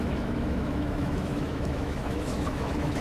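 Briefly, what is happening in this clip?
Steady low hum of a large ship's machinery across the harbour water, with a wash of wind and water noise and a few faint ticks.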